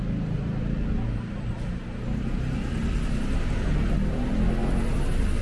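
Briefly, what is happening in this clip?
Busy city street ambience: road traffic rumbling past with indistinct voices of passers-by, under a constant deep rumble.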